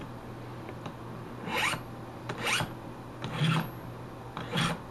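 Dull scissor blades being drawn through a small wheeled sharpener: five short rasping strokes about a second apart, the middle one the loudest.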